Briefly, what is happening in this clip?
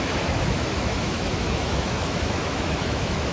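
White water of a mountain stream rushing over boulders, a steady, dense rush of noise.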